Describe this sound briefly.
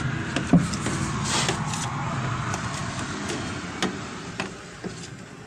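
A metal scraper scraping and knocking the leftover melted wax comb residue off a steam wax melter's perforated metal screen into a plastic tub: repeated sharp clicks and knocks.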